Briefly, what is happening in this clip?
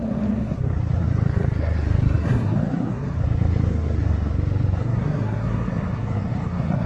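Honda Forza 300 scooter's single-cylinder engine running through its aftermarket exhaust, freshly repacked with fibreglass wool, while riding in traffic. The engine note swells with the throttle a couple of times.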